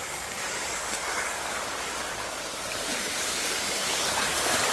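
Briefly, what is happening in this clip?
Rushing river water: a steady wash that swells louder a few times.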